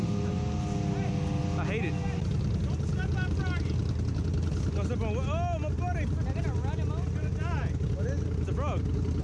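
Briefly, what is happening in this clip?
Polaris RZR side-by-side's engine revving in repeated rising and falling surges as its tyres spin and churn through deep mud.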